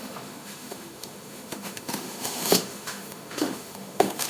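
A few soft taps and faint rustles as a shrink-wrapped cardboard trading-card hobby box is handled and turned over in the hands.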